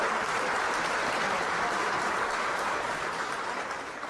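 Audience applauding at the end of a live performance, the clapping fading out steadily toward the end.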